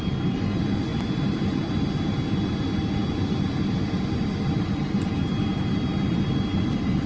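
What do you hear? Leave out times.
Cabin noise of a Boeing 767-400ER on final approach, heard inside the cabin beside the wing: a steady low rush of airflow and its General Electric CF6 turbofans running, with faint high whining tones that drift slightly in pitch.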